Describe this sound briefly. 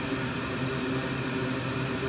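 Steady whirring hum of a running electric fan, even in level, with a low droning tone under it.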